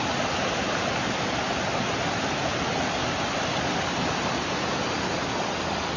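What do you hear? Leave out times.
Water of a rocky forest stream and small waterfall cascading over boulders: a steady, even rush.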